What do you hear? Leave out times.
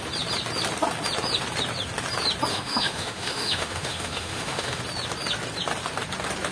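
Many small birds chirping.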